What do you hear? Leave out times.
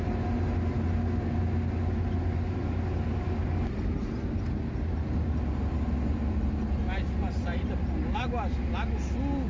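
Vehicle engine and road noise heard from inside the cab while driving on a highway.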